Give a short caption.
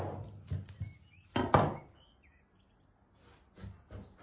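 Meat cleaver chopping through a raw rib rack onto a wooden chopping board.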